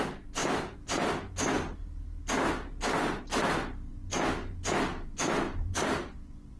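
A steel hammer striking the old welded-on bearing eye of a hydraulic ram, about fifteen ringing metal-on-metal blows, two to three half a second in short runs with brief pauses. The weld has been ground almost through, but the mount does not come free.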